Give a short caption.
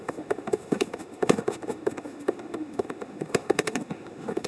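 Stylus tip tapping and sliding on a tablet's glass screen.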